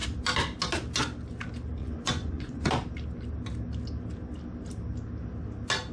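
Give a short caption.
A metal spoon stirring and scraping canned SpaghettiOs with meatballs in a stainless steel saucepan, with scattered clinks of metal on metal.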